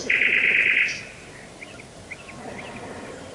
Soundscapes > Nature
Nightingale Luscinia luscinia
Nightingale, Vorsø, Horsens Fjord, Denmark. 2006. Recorder: Marantz PMD 671; Microphone: Sennheiser MKE 44P
birdsong, field-recording, nature